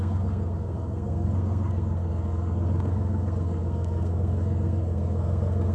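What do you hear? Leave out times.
Detroit Diesel 6-71 two-stroke inline-six diesel of a fire engine running steadily at low speed, a deep even hum with no revving.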